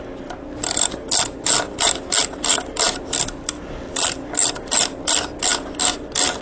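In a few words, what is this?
ratchet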